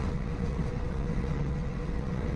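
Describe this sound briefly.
Train running on the rails, heard from the front of the car: a steady low rumble of wheels on track, with a tone beneath it that slowly rises in pitch.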